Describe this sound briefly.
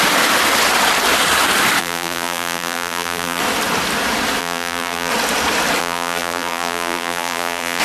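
Ocean waves washing in and drawing back.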